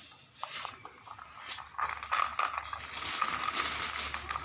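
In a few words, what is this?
rabbit cage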